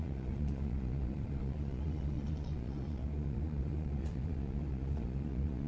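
Airliner cabin noise: a steady low drone from the jet's engines, with a constant hum and a couple of faint clicks.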